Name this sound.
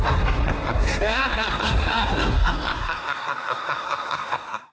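laughter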